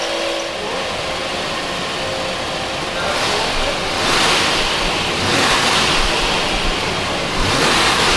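Vortec 350 small-block V8 running after its distributor was turned 180 degrees, now firing instead of backfiring; it is revved by hand at the throttle three times, each rev a loud rushing surge of intake and engine noise.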